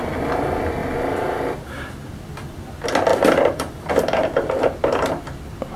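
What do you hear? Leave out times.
1974 G.I. Joe Troubleshooter talking communication unit playing back a recorded phrase slow and garbled.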